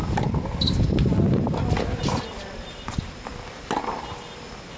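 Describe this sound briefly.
Tennis ball struck by rackets and bouncing on a hard court during a rally: a string of sharp, irregularly spaced pops, starting with the serve.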